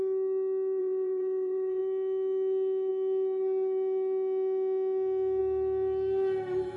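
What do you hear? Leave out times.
A conch shell (shankh) blown in one long, loud, steady note held without a break.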